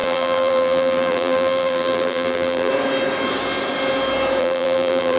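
Linde E15 electric forklift's hydraulic pump motor whining at a steady pitch as the mast is raised, sagging in pitch and stopping near the end.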